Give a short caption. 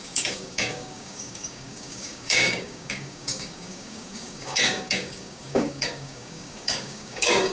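Metal slide-bolt latch and wire door of a cage clicking and rattling as a cat paws at the bolt.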